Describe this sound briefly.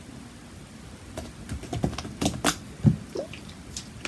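Sticky homemade slime, made sticky with body wash, being stretched and slapped on a table, giving wet pops and crackles.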